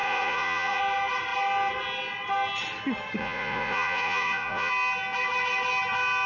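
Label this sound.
car horn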